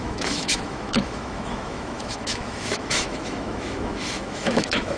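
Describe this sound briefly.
Irregular knocks and clicks of wood and metal, singly and in short clusters with quiet gaps between: the wooden cover and case of an antique hand-crank sewing machine being handled and fitted in place.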